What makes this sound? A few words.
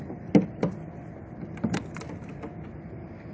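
fish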